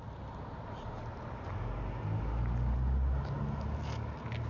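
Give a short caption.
A car passing on the street.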